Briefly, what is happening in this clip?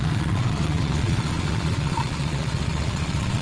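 An engine idling steadily, a low even rumble.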